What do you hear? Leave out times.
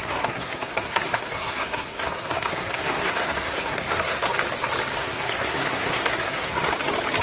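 Heavy rain falling: a steady dense hiss, peppered with the ticks of individual drops striking surfaces.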